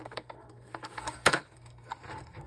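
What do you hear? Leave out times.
Irregular plastic clicks, knocks and rattles from an Epson L3150 ink-tank printer's casing being handled, tilted and taken apart by hand.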